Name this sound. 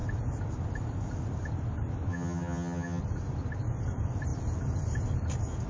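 car interior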